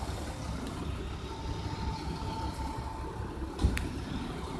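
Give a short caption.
Fire truck engines running, a steady low rumble.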